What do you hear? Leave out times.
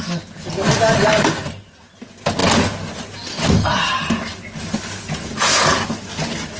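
Indistinct voices talking throughout, with scattered sharp knocks and clatter as equipment cases are handled.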